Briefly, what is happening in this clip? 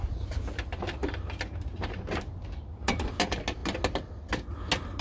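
Irregular light clicks and taps of a window-screen panel's frame knocking against a storm door frame as it is manoeuvred into place, over a low rumble.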